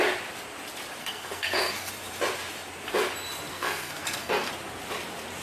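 Meat cleaver chopping through a pig carcass's ribs on a cutting board, a steady series of sharp blows about three every two seconds.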